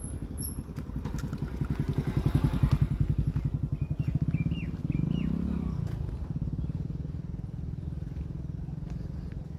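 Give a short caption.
A motor vehicle's engine running with a rapid even pulse.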